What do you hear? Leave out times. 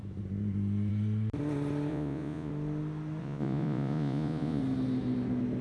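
Sport motorcycle engines passing one after another, each rising and falling in pitch with gear changes as the bikes lean through the bend and accelerate away.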